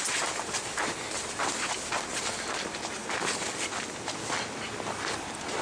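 Footsteps: irregular soft steps over a steady background hiss.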